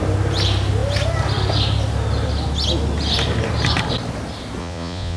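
Small birds chirping outdoors, many short high notes repeated throughout, over a low steady hum that fades about four seconds in.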